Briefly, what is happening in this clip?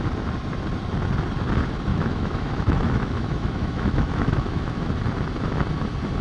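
Steady wind rush and engine and road noise from a motorcycle cruising at highway speed, heard from the rider's seat with wind buffeting the microphone.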